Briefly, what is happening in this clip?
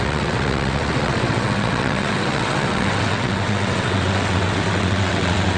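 Freight cars rolling past with wheel squeal and clatter.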